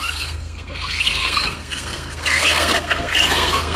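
Traxxas E-Maxx RC monster truck's 775 brushed motor and geartrain whining as it is driven across grass. The whine rises in pitch in several throttle bursts.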